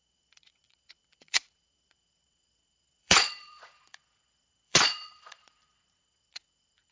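Two suppressed 9mm pistol shots about a second and a half apart through an AB Suppressors F4L can, each a sharp report with a short ringing tail. A sharp click of the pistol's slide comes before them.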